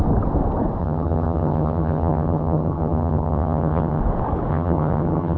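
Waterfall in heavy monsoon flow: a loud, steady rush of falling water.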